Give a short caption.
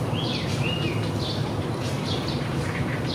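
Small birds chirping: many short, high notes, some with quick downward slurs, repeating irregularly over a steady low hum.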